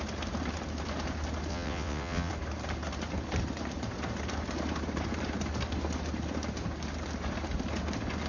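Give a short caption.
Fishing boat's engine running steadily as a constant low hum under a broad rushing noise, with a few small knocks.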